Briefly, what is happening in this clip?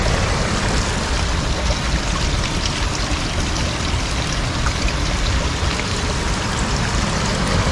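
Small rain-fed forest stream running after heavy rain, a steady rush of water trickling and splashing over rocks and fallen branches.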